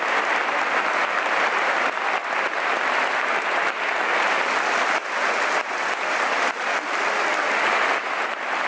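Large football stadium crowd applauding steadily, thousands of hands clapping at once. It is a pre-match minute's applause in tribute to someone remembered on the big screen.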